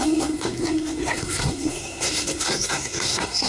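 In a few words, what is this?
cat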